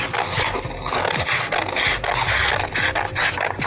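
Scissors snipping and scraping through stiff red craft sheets: a quick, irregular series of short cuts, with the sheets rustling as they are handled. Two pairs of scissors are cutting at once.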